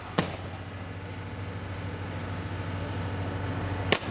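Two sharp bangs, one about half a second in and one near the end, over the steady low running of a police water cannon truck's engine.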